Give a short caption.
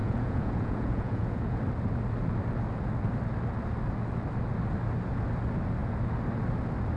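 Radio-controlled Top Flite Cessna Skylane model's engine and propeller droning steadily in level flight, with wind rushing over the onboard camera.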